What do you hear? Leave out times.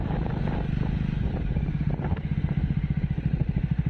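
Motorcycle engine running at a steady cruise, heard from on the bike, with a low, even pulsing beat over a haze of wind and road noise.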